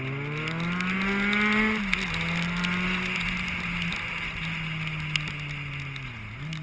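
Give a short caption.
Vehicle engine under load, its pitch climbing and falling again and again, with sudden drops of pitch a few times as gears change. Wind and road noise swell with the speed.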